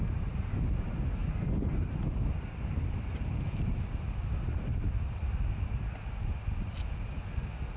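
Wind buffeting the microphone as an uneven low rumble, with a few faint light clicks about four and seven seconds in.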